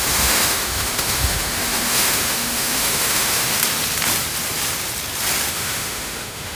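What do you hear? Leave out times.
Leafy cut branches dragged through brush and over the forest floor: a continuous rustling and swishing of leaves and twigs that comes in surges.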